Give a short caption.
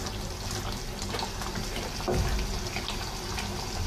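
Chicken simmering in a thin gravy in a nonstick pan.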